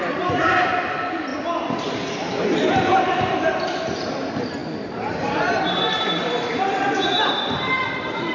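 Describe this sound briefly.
A basketball being dribbled and bounced on an indoor court during play, with players and onlookers talking and calling out in a large echoing hall.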